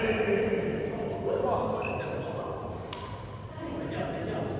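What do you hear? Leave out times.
Badminton doubles rally: rackets striking the shuttlecock in sharp, irregularly spaced cracks, echoing in a large sports hall, over a background of voices.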